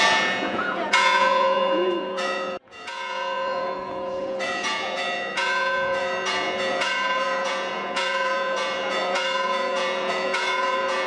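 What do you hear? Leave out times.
Church bells ringing a fast, continuous festive peal, the strikes following closely one after another and overlapping as they ring on.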